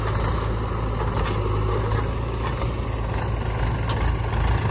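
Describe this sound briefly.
Diesel engines of a Mahindra 475 DI tractor and a JCB 3DX backhoe loader running as a steady low drone.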